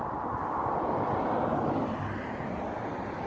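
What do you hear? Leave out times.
Cars driving past on a rain-wet road, their tyres hissing on the wet surface over a steady wash of noise.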